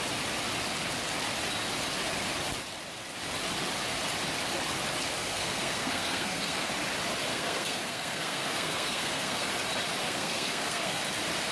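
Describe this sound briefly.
Heavy hailstorm: hailstones and rain pelting the paving, walls and foliage in a dense, steady hiss.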